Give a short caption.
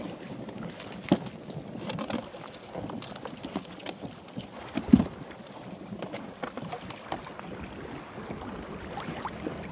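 Water rushing and slapping along a plastic sit-on-top kayak's hull, with wind buffeting the microphone. Now and then a sharp knock of gear handled on the deck.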